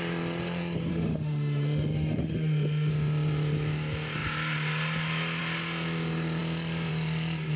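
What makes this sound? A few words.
car engine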